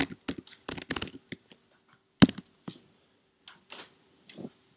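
Typing on a computer keyboard: a quick run of keystrokes, then scattered single key presses, one louder strike about two seconds in.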